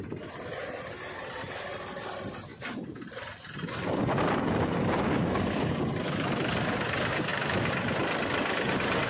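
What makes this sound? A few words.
tractor engine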